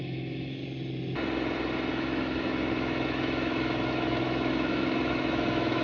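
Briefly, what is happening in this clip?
The six-cylinder diesel engine of a Fiat 1380 DT tractor runs steadily under load, pulling a plough through wet ground.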